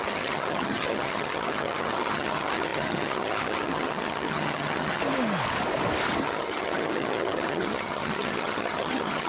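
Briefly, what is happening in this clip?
Shallow river current rushing steadily, with splashing as a wading angler's legs and wooden wading staff push through the water.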